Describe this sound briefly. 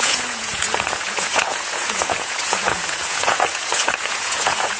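Steady heavy rain.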